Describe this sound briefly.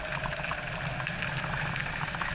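Electric mountain bike being ridden over a rough trail: tyres crackling and ticking over gravel and small stones, over a steady low hum.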